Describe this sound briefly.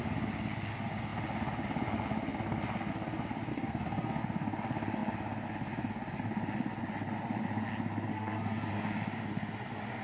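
Large turbine military helicopter flying low: steady turbine whine with the beat of its rotor blades.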